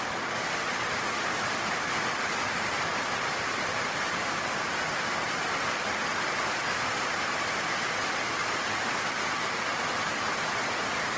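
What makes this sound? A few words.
rain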